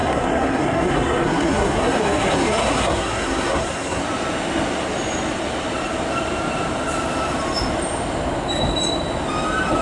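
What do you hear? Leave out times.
Diesel trains moving on curved track: a Class 150 diesel multiple unit and a Class 43 HST set, running along steadily, with high-pitched wheel squeals at times.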